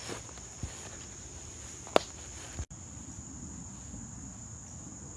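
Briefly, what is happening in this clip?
Steady high-pitched insect chorus, with scattered footsteps and knocks as someone walks through long grass.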